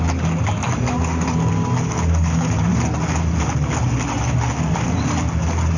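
Many horses' hooves clip-clopping on pavement in quick, overlapping clicks, over a steady low rumble.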